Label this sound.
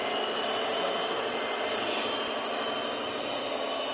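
RC truck motor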